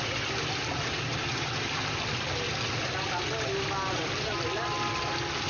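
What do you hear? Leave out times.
Garden fountain water pouring from a stone urn onto rocks and into a small pond, a steady splashing.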